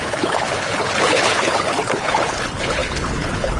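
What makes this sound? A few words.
ocean waves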